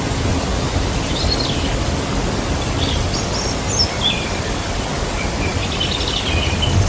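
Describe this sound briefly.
Steady background hiss and low rumble, with many short, high chirps scattered throughout.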